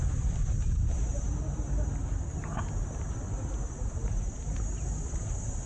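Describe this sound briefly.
Outdoor ambience: a vehicle passing.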